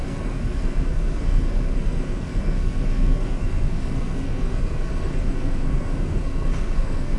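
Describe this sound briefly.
Steady low rumble of room background noise, with a few faint scratchy strokes of a marker writing on a whiteboard.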